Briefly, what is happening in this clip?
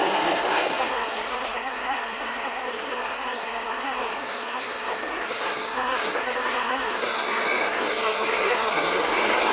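Sea surf.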